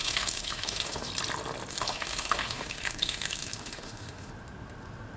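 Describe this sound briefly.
Coconut milk poured in a thin stream into a steel pan of cauliflower and vegetables, splashing and trickling.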